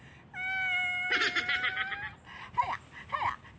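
People yelling and laughing. One long, high, held cry comes first, with laughter over its second half, then several short rising and falling whoops near the end.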